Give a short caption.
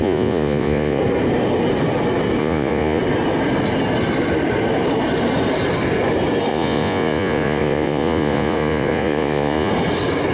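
KRL Commuter Line electric train passing close by on the track, with several steady whining tones from its wheels and motors over the running rumble.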